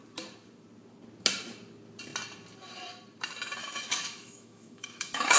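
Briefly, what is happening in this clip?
Metal wire shelf and steel pole clinking and rattling against each other as they are handled during assembly.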